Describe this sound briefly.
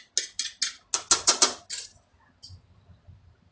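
Beaten egg mixture whisked on a plate with a quick run of clinking utensil strokes.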